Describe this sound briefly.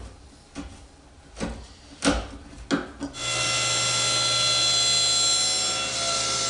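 A few sharp paring strokes of a hand chisel on walnut.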